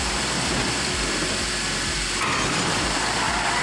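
Vehicle running on a steep downhill track with a steady low rumble, and a short loud hiss of noise about two and a half seconds in.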